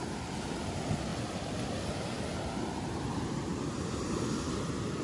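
Heavy ocean surf breaking and washing up the beach, a steady rushing noise, with wind rumbling on the microphone.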